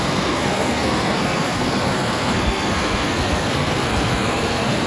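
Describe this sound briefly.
Steady rushing of creek water, an even hiss that holds without a break.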